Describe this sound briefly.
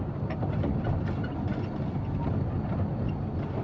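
Kerr Stuart Wren-class narrow-gauge steam locomotive running along the line, heard from its footplate: a steady rhythmic beat with the clatter of wheels on the rails.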